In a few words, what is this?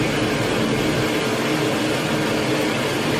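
cat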